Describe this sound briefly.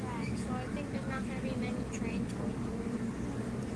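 Steady rumble of a moving South Shore Line electric commuter train heard from inside the passenger car, with faint passenger voices at times in the background.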